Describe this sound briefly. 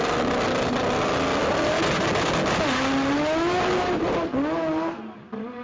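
Mazda 13B rotary engine of a drag-racing RX2 at full throttle, revs climbing in each gear and dropping back at each gear change.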